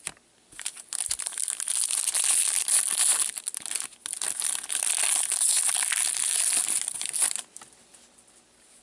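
Foil wrapper of a 2016-17 Upper Deck MVP hockey card pack being torn open and crinkled, a dense rustle from about half a second in until about seven seconds in, with a brief break midway.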